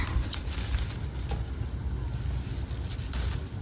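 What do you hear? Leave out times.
Chili pepper plant leaves and stems rustling as ripe peppers are picked off by hand.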